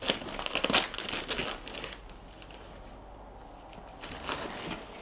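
Gloved hands rummaging through a veterinary kit bag, with crinkling of plastic packaging and rustling. The rustling is busiest in the first two seconds and comes again briefly about four and a half seconds in.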